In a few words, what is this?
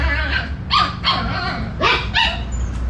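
puppy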